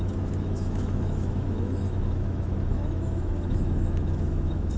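Car engine and tyre noise heard from inside the cabin while driving on a wet road: a steady low drone, its note shifting slightly about three and a half seconds in.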